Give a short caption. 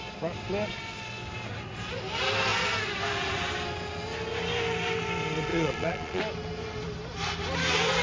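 Blade 200 QX quadcopter's brushless motors and propellers buzzing in flight, the pitch rising and falling repeatedly as the throttle is worked, with several brief louder surges.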